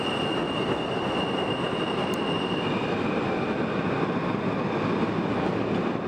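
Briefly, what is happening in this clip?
New York City subway R train pulling out of the station.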